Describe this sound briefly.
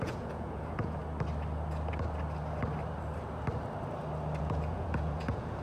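Basketball being dribbled on an outdoor hard court: about a dozen sharp bounces at an uneven pace, over a steady low hum.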